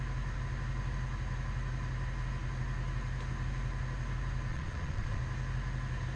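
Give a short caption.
Bucket truck engine running steadily, with a steady whine over its low drone.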